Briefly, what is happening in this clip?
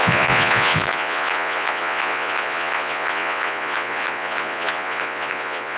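Audience applause gradually dying away.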